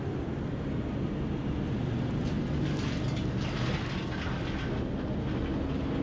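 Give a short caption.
A Kubota SVL95 compact track loader running a CID 60-inch hydraulic disc mulcher: a steady diesel and hydraulic drone with a humming tone that sags and recovers in pitch as the disc takes load.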